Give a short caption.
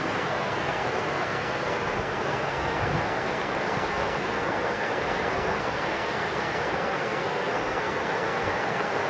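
A mountain river rushing steadily, a constant even wash of water noise, with a few brief low buffets of wind on the microphone.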